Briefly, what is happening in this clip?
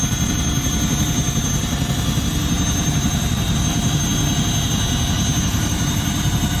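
Steady drone of a CH-47 Chinook helicopter heard from inside its cabin in flight.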